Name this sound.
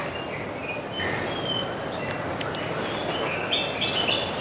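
insect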